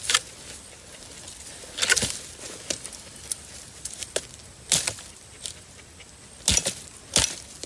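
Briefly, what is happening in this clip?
Hatchet chopping small dry sticks into kindling: about twenty sharp, irregular strikes of the blade into wood.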